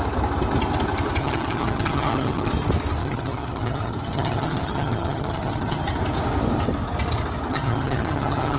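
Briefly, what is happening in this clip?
Massey Ferguson 35 tractor's three-cylinder Simpson diesel engine running steadily as the tractor drives slowly away.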